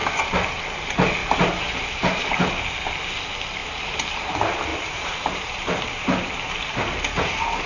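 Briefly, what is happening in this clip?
Chicken pieces in thick curry masala sizzling in a metal pan while a steel spatula stirs and scrapes them against the pan, giving a steady frying hiss with frequent scraping clicks.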